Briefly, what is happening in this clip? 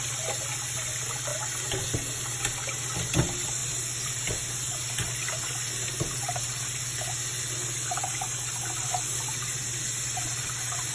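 A kitchen tap running cold water onto half-cooked elbow macaroni in a mesh strainer, splashing into a steel pot in the sink. The pasta is being rinsed cold so it won't stick together.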